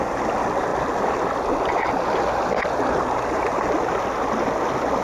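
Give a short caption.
Water gushing steadily out of a sluice-gate outlet into a river.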